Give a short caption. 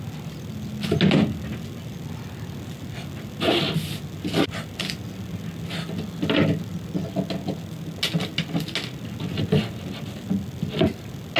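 Irregular knocks and clicks of wooden chair parts and tools being handled at the workbench.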